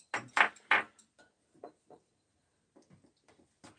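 Metal chopsticks clicking and tapping against ceramic plates and bowls while serving food, with a few louder clatters about half a second in and scattered light clicks after.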